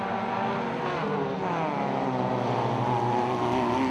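Engines of off-road racing Citroën Saxo hatchbacks running hard on a dirt track, the engine note rising and falling about a second in, then holding fairly steady.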